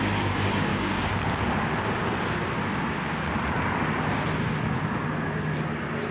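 L3 metal lathe running with its spindle and headstock gearbox turning: a steady whirring noise with a low, even hum underneath.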